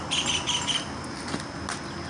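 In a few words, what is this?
chirping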